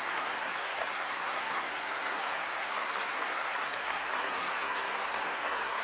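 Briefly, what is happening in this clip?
Steady rain falling: an even hiss with scattered sharp drip ticks.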